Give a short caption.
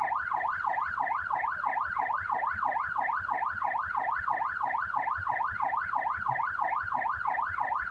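Australian police car siren in yelp mode.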